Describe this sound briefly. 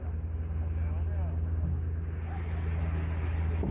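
Crawler excavator's diesel engine running steadily, with a few sharp knocks as old wooden railway sleepers are dropped into its bucket.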